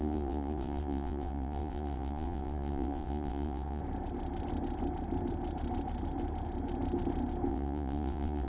Two JrF contact microphones (c-series) to a Tascam DR-680.